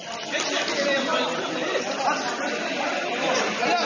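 Indistinct voices of several players calling and chatting across a large indoor futsal hall, with a few sharp knocks in between.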